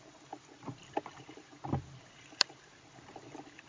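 Underwater sounds picked up by a diver's camera: a faint hiss with scattered small clicks and knocks, a dull thump about two seconds in and a sharp click shortly after.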